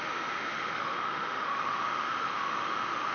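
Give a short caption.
Glassworking torch flame burning with a steady, unchanging hiss, with a steady tone running through it, while a tungsten lead wire is sealed into glass.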